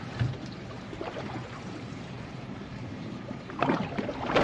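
Wind and water lapping around a small boat at sea, a steady rushing background with a faint low hum. A louder rush of noise comes about four seconds in.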